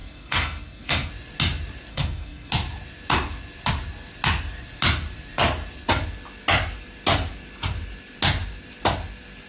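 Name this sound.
chopping board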